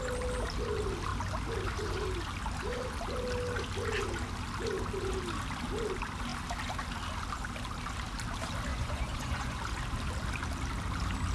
Soundscapes > Nature
A recording of water flowing through a small stream in a residential area.